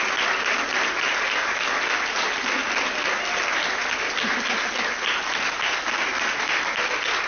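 Audience applauding, a dense steady clapping from a crowd of people, with individual claps standing out more near the end.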